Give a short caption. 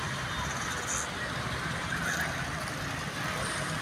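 Steady low rumble of a moving road vehicle, with no distinct events.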